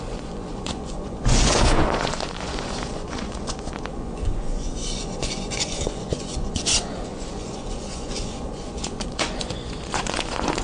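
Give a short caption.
Hands crumbling and squeezing dyed gym chalk: dry pieces crunching and powder crackling between the fingers.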